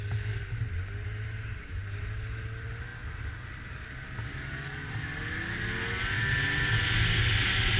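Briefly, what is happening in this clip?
Snowmobile engine running under way, its pitch rising and falling with the throttle.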